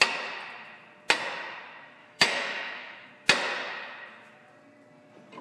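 Hammer striking a rusted cast-iron rear brake rotor on a Ford Explorer, four blows about a second apart, each leaving the rotor ringing as it fades. The blows are meant to break the rust bond between the rotor and the hub face. A few light clicks follow near the end.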